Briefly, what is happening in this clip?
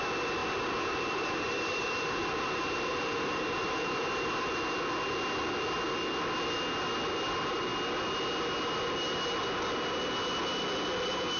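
Small jet engine on a bike running loud and steady, with a high whine that climbs slowly in pitch.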